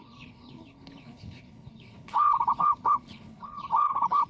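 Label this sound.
zebra dove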